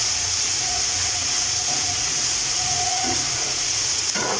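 Mixed vegetables stir-frying in oil in a frying pan, sizzling steadily as a spatula turns them.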